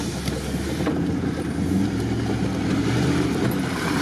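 Vehicle engine running steadily, heard from inside the cabin of a car driving slowly over rough off-road ground, its pitch shifting a little with the throttle.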